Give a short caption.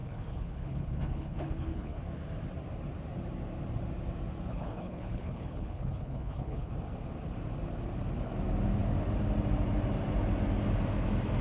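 Diesel engine of an HSM forestry machine running at idle.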